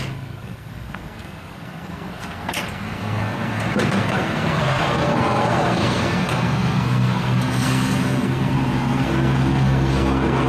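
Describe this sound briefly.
Plastic front bezel of a computer tower case being handled and fitted against its metal chassis.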